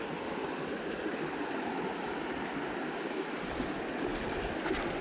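Fast-flowing river rushing steadily, with a couple of light clicks near the end.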